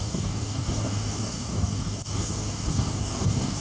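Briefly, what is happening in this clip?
BMW R1250GS boxer-twin engine running at road speed under wind rush on the helmet-camera microphone.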